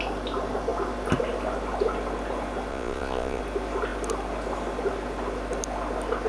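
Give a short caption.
Aquarium water bubbling and trickling steadily, a dense crackle of small bubbles over a low steady hum.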